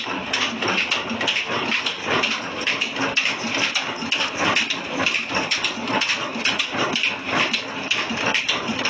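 Old horizontal stationary diesel engine running steadily, its valve gear and moving parts clattering in a fast, even stream of knocks.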